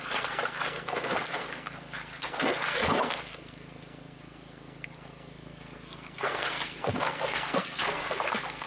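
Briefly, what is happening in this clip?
Shallow stream water splashing and sloshing in irregular bursts as hands grope through it to catch fish.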